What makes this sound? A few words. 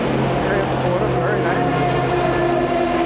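race car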